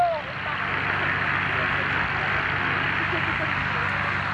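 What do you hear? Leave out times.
Single-engine light propeller aircraft on low passes. A piston engine and propeller drone builds as a plane approaches.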